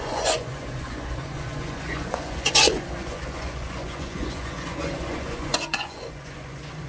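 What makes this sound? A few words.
spoon and pot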